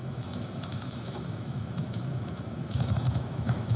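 Computer keyboard typing: two short runs of keystrokes, one about half a second in and another about three seconds in.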